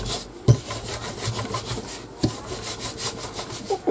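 Hands working and rolling thin strands of polymer clay on a plastic cutting mat: faint, irregular rubbing with a couple of light taps.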